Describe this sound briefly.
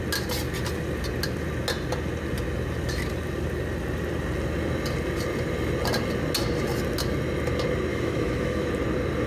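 Steel ladle stirring and scraping onions and spices frying in oil in a steel wok, with sharp clinks of metal on metal about a dozen times, over a steady low hum.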